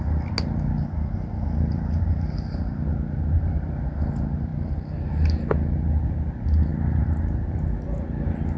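A kitten purring: a low, steady rumble, with a couple of sharp clicks.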